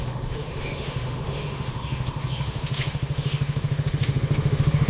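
Motorcycle engine running as it approaches, its low pulsing growing steadily louder.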